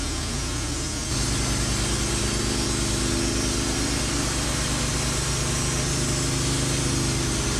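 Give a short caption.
Wood-Mizer LT15 band sawmill's gas engine running steadily.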